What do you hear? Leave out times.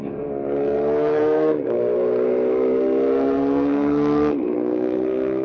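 Mini racing motorcycle's engine at full throttle, heard from the rider's helmet camera, revving up through the gears.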